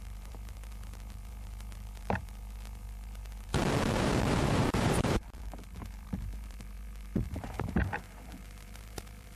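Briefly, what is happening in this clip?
Hiss and static on the FPV plane's video-link audio.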